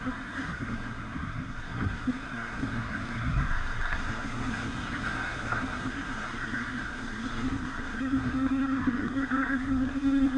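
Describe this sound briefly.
Yacht under way at sea: water rushing and slapping against the hull, with a steady low hum and irregular louder surges.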